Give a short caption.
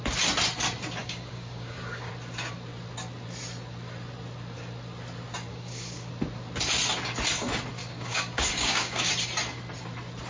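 Kicks landing on a hanging heavy bag with clattering, metallic rattles: single hits early on.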